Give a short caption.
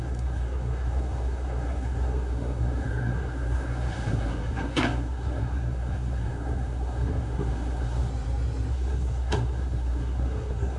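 Heavy machinery at work: the diesel engines of a Komatsu HB205-1 hybrid excavator and a loaded dump truck run with a steady low rumble. A handful of sharp knocks sound as the excavator digs and dumps soil.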